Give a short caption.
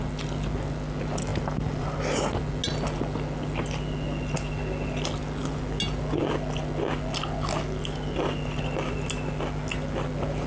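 Close-miked eating: fried papad (poppadom) crunching between the teeth and chewing of rice, heard as scattered sharp crunches and clicks.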